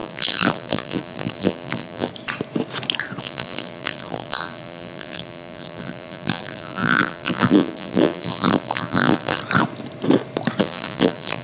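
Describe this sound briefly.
A person biting and chewing hard, crumbly grey blocks close to a microphone: sharp crunching bites and steady chewing.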